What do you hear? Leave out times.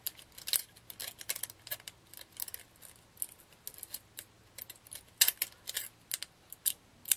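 Small scissors snipping the edges of a thin plastic water bottle, cut into petals, to round off the corners: many short, irregular snips with brief pauses between them.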